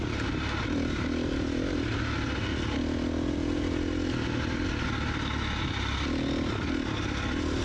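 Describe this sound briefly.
KTM 350 XCF dirt bike's single-cylinder four-stroke engine running under load, its revs rising and falling as it is ridden, with a few short knocks along the way.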